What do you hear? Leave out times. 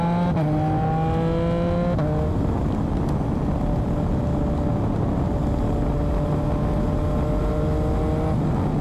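Yamaha MT-09's inline three-cylinder engine heard from the rider's seat: it pulls hard through the gears with quick upshifts, holds a steady cruise.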